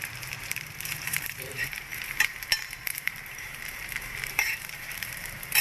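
Edible gum (gond) pieces frying in hot ghee in a stainless steel pan, sizzling and crackling as they puff up. A steel spoon stirs them, scraping against the pan with a few sharper clinks, about two seconds in and near the end.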